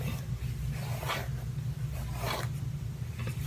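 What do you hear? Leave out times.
Short rustling, scraping strokes of long hair being worked and styled, about seven in all at uneven intervals, over a steady low hum.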